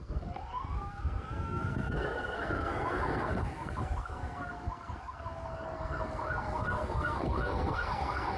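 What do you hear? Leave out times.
Fire apparatus siren: a few quick chirps.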